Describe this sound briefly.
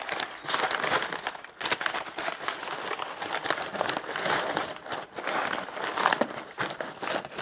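Brown kraft-paper cushioning pads (X-pad) crinkling and rustling as they are pushed into a cardboard box, with the box's cardboard being handled.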